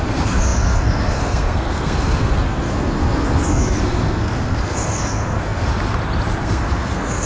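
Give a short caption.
Steady low rumble of distant road traffic.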